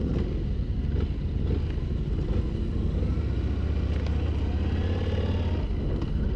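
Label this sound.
motorcycle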